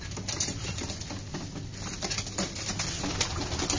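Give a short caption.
Domestic pigeons at wooden nest boxes being handled by hand: a continuous run of light rustling and clicking, with pigeon sounds mixed in.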